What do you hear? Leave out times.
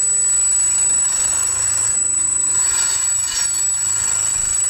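Bi-metal hole saw and its pilot bit, spun by a cordless drill, squealing against stainless steel plate: a loud, steady, high-pitched screech of metal rubbing rather than cutting, as the hole saw fails to get through the stainless.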